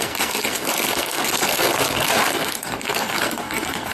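Plastic snack bag of chili crackers crinkling and crackling as it is pulled open by hand, a dense run of small rustles and clicks.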